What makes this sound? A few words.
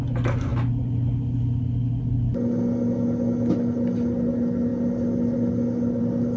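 hum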